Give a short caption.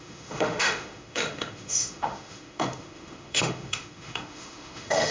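Metal spoon scraping and clinking against a metal pizza pan while spreading sauce over the dough: irregular taps and scrapes.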